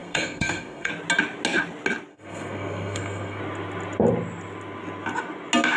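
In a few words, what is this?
spoon stirring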